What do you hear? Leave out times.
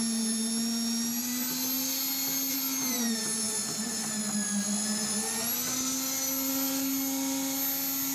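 Concrete needle vibrator's motor running at high speed as a steady whine.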